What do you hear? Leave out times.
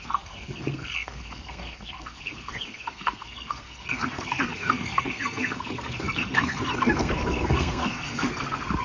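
A flock of hens clucking, many short calls overlapping.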